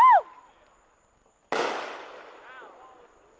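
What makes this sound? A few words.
firework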